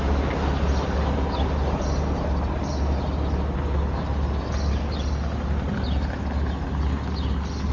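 Steady low hum of cruise ship engines, with small birds chirping in short, high, falling calls over it, more often in the second half.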